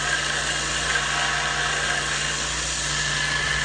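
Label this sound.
belt grinder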